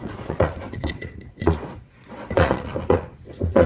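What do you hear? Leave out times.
A wooden-handled spatula stirring and scraping a thick sourdough starter of flour and water around a glass mason jar, with repeated sharp clicks and knocks against the glass.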